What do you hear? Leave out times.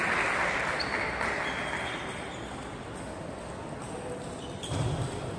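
Spectators applauding.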